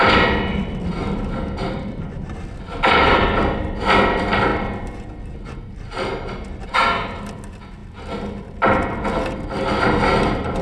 Water tower lightning rod, Polesie, Łódź, Poland - Water tower lightning rod, Polesie, ?ód?, Poland
contact mic recording made during a sound workshop in Lodz. organized by the Museum Sztuki of Lodz.
4 April